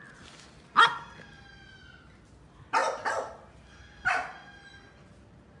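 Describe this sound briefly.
Siberian husky puppy giving short, high barks and yips, about eight in all, several in quick pairs, each dropping slightly in pitch.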